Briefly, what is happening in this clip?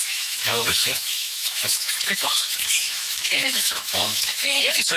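Hybrid direct radio voice output from a MiniBox Plus FM radio scanner fed through a Zero-Gain Stall device.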